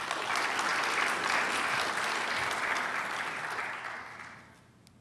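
Audience applauding, steady at first and fading out about four and a half seconds in.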